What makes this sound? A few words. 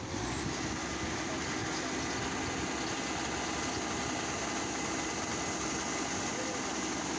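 combine harvester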